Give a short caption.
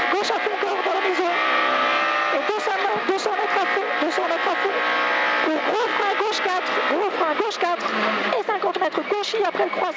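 In-car sound of a Peugeot 106 F2000 rally car's naturally aspirated four-cylinder engine driven hard, revving up through the gears again and again, its pitch climbing and falling back at each shift. Frequent sharp knocks and clatter from the road and chassis run through it.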